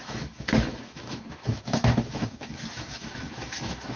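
Cardboard shipping box being worked open by hand: three sharp knocks or cracks, at the start, just under a second in and about two seconds in, with softer cardboard rustling between them.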